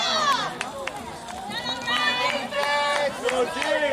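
Girls' voices shouting and calling across a lacrosse field, several high-pitched calls overlapping, with long held shouts in the second half and a call of "here" at the very end.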